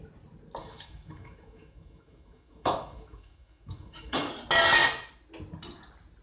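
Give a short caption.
Steel bowl and metal kitchen utensils clinking and clattering in a handful of separate bursts.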